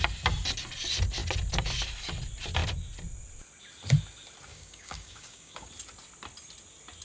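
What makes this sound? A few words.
knocking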